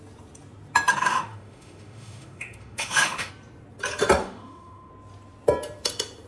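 Kitchen canisters and their lids clinking and knocking against each other and the granite countertop as they are handled and wiped dry: several separate clinks, one left ringing for about a second.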